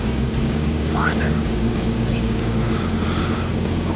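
A person whispering softly over a steady low hum, with a few short high chirps.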